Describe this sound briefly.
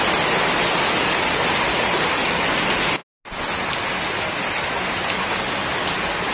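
Heavy rain falling steadily, a dense even hiss.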